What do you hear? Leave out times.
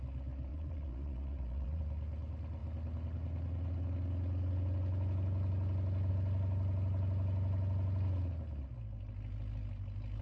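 Chrysler 300 SRT8's Hemi V8 idling through its exhaust while warming up after a cold start.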